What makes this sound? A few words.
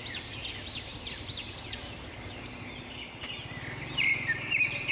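bird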